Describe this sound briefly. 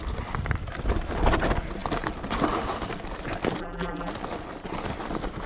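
Electric mountain bike rolling fast down a rocky trail: tyres crunching over loose stones and the bike clattering and rattling over the bumps, irregular knocks without pause, under a steady low rumble.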